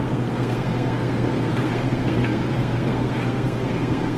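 Steady low hum of room tone, with a few faint soft clicks.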